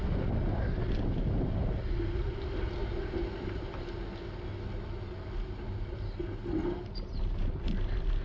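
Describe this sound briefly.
Wind buffeting a bicycle-mounted action camera's microphone during a ride.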